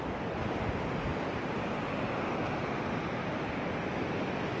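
Steady surf and wind at the shore, an even rushing noise with some wind rumble on the microphone.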